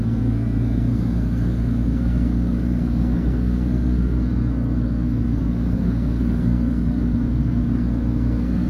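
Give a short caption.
Vehicle engine running steadily under way, with road noise.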